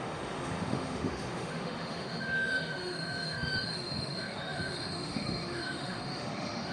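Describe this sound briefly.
Union Pacific streamlined passenger cars rolling past, a steady rumble of wheels on rail.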